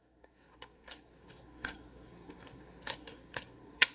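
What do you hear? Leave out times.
Irregular metallic clinks and taps as a two-piece aluminium swimbait mold is unbolted and taken apart on a workbench: steel bolts and the aluminium mold plates knocking and being set down, with a few louder clanks, over a faint steady hum.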